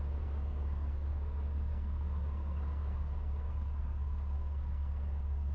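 Cessna 150's four-cylinder air-cooled Continental O-200 engine and propeller idling steadily, heard from inside the cabin as an even, low drone.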